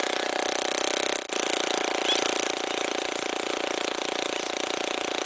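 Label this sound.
engine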